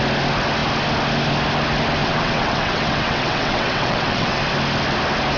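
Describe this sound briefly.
Rare Bear's Wright R-3350 eighteen-cylinder radial engine and four-blade propeller in a ground run-up at a high power setting, very loud and steady.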